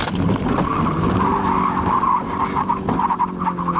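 Opel Omega saloon being drifted: the engine runs under load while the tyres squeal from about a second in, and the engine note falls near the end.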